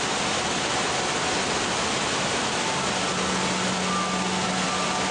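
Waterfall with a steady rush of falling water. Faint held tones come in about halfway through.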